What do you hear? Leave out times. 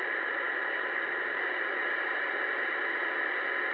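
Steady static hiss from a Uniden Bearcat 980SSB CB radio's speaker, receiving on channel 28 in AM with no voice on the channel; the hiss is thin and unchanging, with a few faint ticks.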